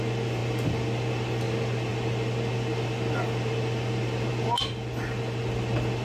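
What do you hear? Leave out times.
Hand PEX crimp tool snapping copper crimp rings closed on PEX pipe fittings.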